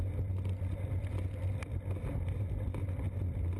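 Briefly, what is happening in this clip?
Steady loud low rumble of wind and road vibration from riding a bicycle along a paved path, picked up through a seat-post-mounted action camera. It holds even throughout, with no distinct events.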